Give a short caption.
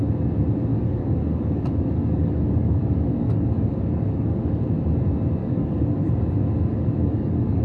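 Steady turbofan engine and airflow noise of an airliner in flight, heard inside the cabin beside the wing. It is a loud, even rumble with faint steady hum tones above it.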